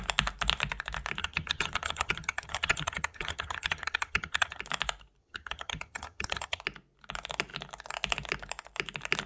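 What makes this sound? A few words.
mechanical keyboard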